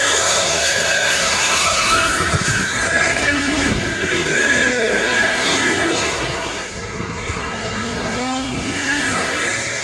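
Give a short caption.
Raptor 50 SE V2 nitro RC helicopter in flight: its two-stroke glow engine and rotor running at high speed in idle-up, the note rising and falling repeatedly as it manoeuvres. Its tuned pipe is loose, and the engine is running hot.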